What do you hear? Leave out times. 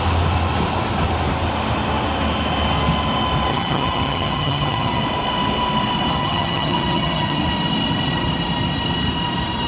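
Northern Class 331 electric multiple unit pulling into the station past the trackside: steady wheel and rail rolling noise.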